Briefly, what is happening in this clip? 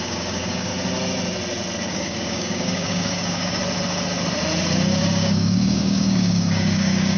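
Rock crawler's engine running at low revs, its pitch rising and falling several times as the throttle is worked against a rock ledge.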